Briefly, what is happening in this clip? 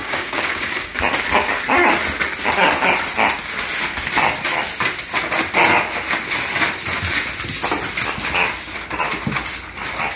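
A beagle shaking and tearing at a wrapped present, with wrapping paper rustling and crinkling throughout.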